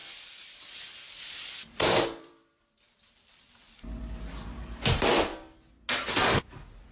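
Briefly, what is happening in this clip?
Rubber balloons bursting in a series of sharp pops.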